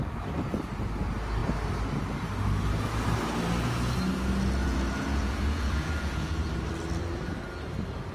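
Street traffic: a motor vehicle's engine running close by over the general hum of the road. It grows louder through the middle and eases off near the end.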